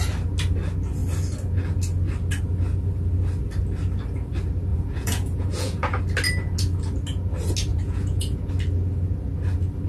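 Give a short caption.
Spoons and chopsticks clicking against soup pots and bowls while two people eat hot beef rib soup, with a few slurps and chewing sounds, over a steady low hum.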